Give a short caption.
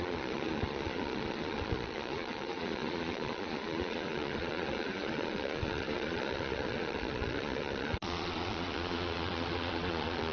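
Shallow rocky river rushing and babbling over stones in small rapids, a steady, even rush of water.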